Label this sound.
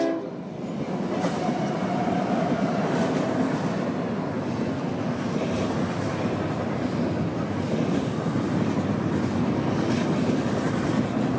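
freight train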